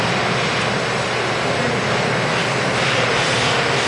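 Steady, even background din of a large, crowded indoor hall, with no distinct events standing out.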